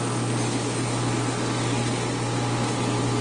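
Heat pump outdoor unit running in cooling mode, its compressor and condenser fan making a steady hum with a rush of fan air.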